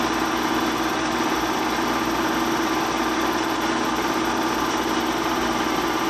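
Bell & Howell 253-A 8mm film projector running, its motor and film mechanism giving a steady, even hum.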